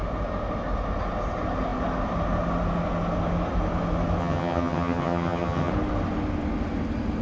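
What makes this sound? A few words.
freight train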